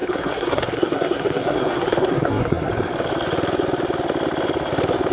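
Mini bike's 11 hp Tecumseh single-cylinder engine running hard at a steady high speed through a 30 series CVT.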